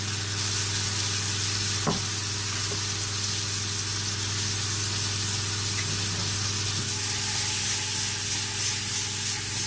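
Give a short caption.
Whole button mushrooms sizzling as they fry in butter in a frying pan.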